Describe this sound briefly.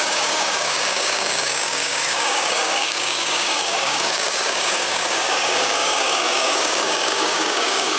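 Kebtek 16.8V cordless handheld mini chainsaw running at full speed, its chain cutting steadily through a fallen log.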